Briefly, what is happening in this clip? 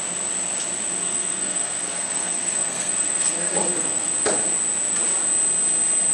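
Gogopress 600-GP rotary heat press running: a steady mechanical hum with a constant thin high-pitched whine and a few faint clicks.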